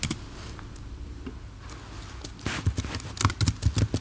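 Computer keyboard typing: a short quiet stretch, then quick key clicks from a little past the middle onward.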